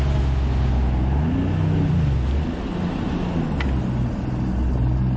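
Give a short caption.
A boat's outboard motor running under way.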